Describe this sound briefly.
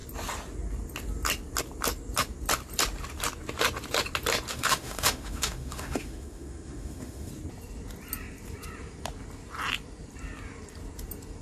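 A spoon knocking and scraping against a cooking pan as crab masala is emptied out onto a banana leaf.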